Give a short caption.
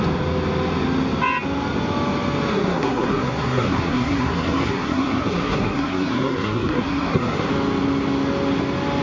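A Komatsu PC800LC hydraulic excavator working under load, its diesel engine running steadily with several whining tones over a low rumble as it digs and swings a bucket of soil.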